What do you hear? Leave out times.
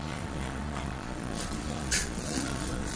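Corded electric hair clipper running with a steady hum while it cuts a boy's short hair, with faint scratchy strokes as it passes through the hair.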